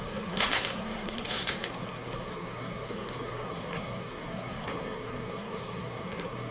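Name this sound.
card pack wrapper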